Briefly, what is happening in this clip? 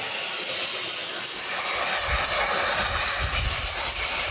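Hose-fed handheld gas torch burning with a steady hiss as its flame singes beef hooves on a grill.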